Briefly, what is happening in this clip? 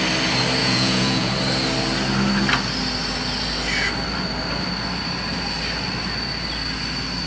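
Heavy diesel construction machinery, an excavator at work, running steadily with an engine hum and a steady high whine.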